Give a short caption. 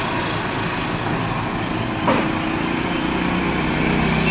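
Indian Railways passenger coaches rolling past, a steady rumble of wheels on the rails.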